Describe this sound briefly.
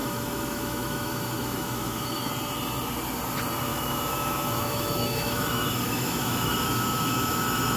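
Phillips gun drilling machine running with a steady motor and pump hum, from its drive motors and high-pressure coolant system.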